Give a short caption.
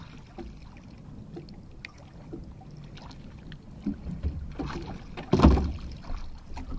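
Wind and water noise aboard a small outrigger boat at sea, a steady low rumble broken by irregular knocks and thumps against the hull.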